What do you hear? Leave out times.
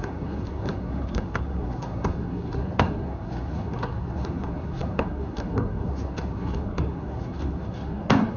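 Playing cards being dealt one at a time onto a felt poker table: a run of light, irregular card snaps and taps.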